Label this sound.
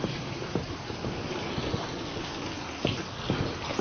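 footsteps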